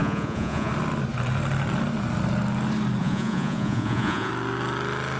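Mud truck's big engine running hard under throttle across the dirt track, then revving up with a rising pitch about four seconds in as the truck climbs a dirt mound.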